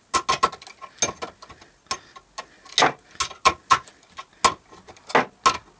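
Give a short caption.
Steel spanner clinking and clicking against an anodised AN hose fitting on a braided oil line held in a bench vise, in short, repeated tightening strokes.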